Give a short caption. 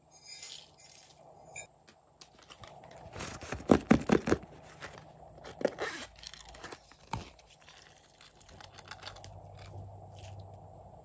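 Hands handling plastic toy containers and a silicone pop-it fidget toy.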